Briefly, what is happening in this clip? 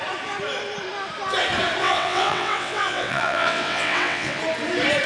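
Basketball being dribbled and bounced on a hardwood gym floor, with short high squeaks and the voices of players and spectators echoing through the large hall.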